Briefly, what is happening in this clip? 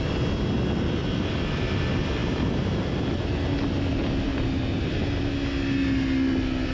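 2020 Kawasaki Ninja 400's parallel-twin engine idling.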